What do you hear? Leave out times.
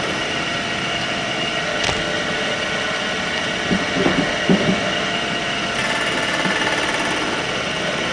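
Horizontal milling machine running steadily, its arbor-mounted cutter spinning while cutting V-shaped teeth in a brass carriage-clock contrate wheel.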